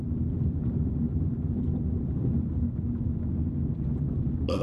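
Steady low rumble of a car's engine and tyres heard from inside the cabin while driving, with a constant hum throughout. A short, higher-pitched sound comes near the end.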